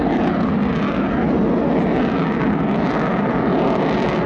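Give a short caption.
Jet noise from a Dassault Rafale's twin Snecma M88 turbofans with the afterburners lit as the fighter manoeuvres overhead. The sound is loud and continuous.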